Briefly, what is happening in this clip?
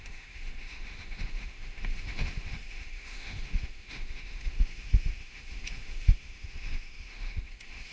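Mountain bike descending rough rocky trail: irregular thuds and rattles as the wheels and suspension hit rocks and roots, tyres crunching on dry dirt, with a steady high buzz throughout.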